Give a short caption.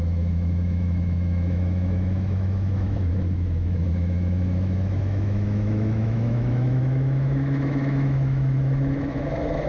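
Motorcycle engine running under load on an uphill climb, its pitch rising and falling with throttle and gear changes.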